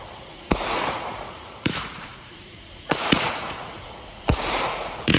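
Aerial fireworks firing in succession: about seven sharp bangs, roughly one a second and sometimes two close together. Each bang is followed by a brief crackling tail as the shots launch and burst.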